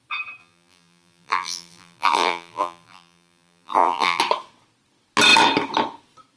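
Metal spoon scraping and tapping, first inside a plastic food container as its contents are scooped out, then against a ceramic mixing bowl. It comes as a string of short scrapes and clinks, the longest and loudest scrape a little after halfway.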